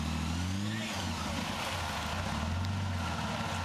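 Jeep Cherokee's engine revving on an off-road trail: the pitch climbs and then drops suddenly about a second in, then swells and eases again with the throttle.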